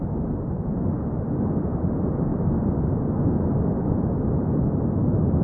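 Cumbre Vieja volcano erupting: a steady, deep rumble from its lava-fountaining vent, with no separate blasts.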